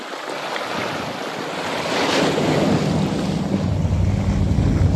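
Seawater sloshing and lapping over rocks, joined about halfway through by a steady low rumble that grows louder.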